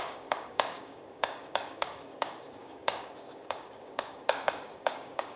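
Chalk writing on a chalkboard: a quick irregular string of sharp taps, about three a second, with light scratching between them as the characters are written.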